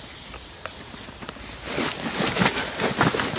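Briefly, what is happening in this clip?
Rustling and crinkling of cloth and gear as a dark bundle is pulled out of a canvas backpack.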